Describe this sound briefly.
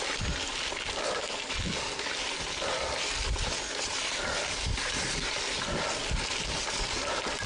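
Mountain bike riding over a dirt forest trail, heard from the rider's own bike: a steady rumble and rattle of tyres and frame.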